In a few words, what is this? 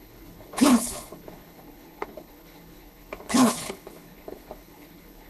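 sewing machine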